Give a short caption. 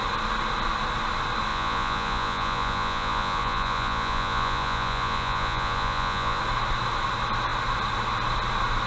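Steady road noise of a car driving at about 60–70 km/h, heard from inside the cabin through a dashcam microphone: an even tyre-and-wind rush.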